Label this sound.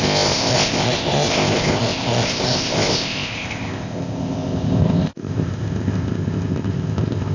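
brush cutter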